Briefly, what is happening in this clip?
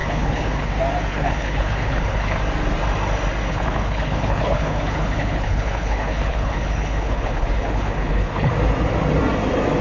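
Semi-truck's diesel engine running slowly, a steady low hum heard from inside the cab.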